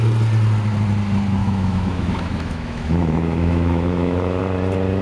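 Old racing car engine running at a steady speed with a low, even note. About two and a half seconds in, the engine sound changes and grows fuller, with a higher note added.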